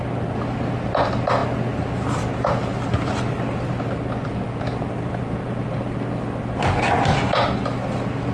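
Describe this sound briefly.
Clear plastic blister pack and card of a diecast toy car handled with gloved fingers.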